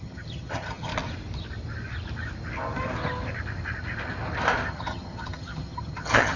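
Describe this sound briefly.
Birds calling: a run of short calls throughout.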